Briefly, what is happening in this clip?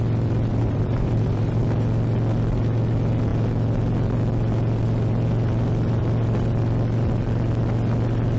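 Motorcycle engine running steadily at cruising speed with wind rushing over the bike.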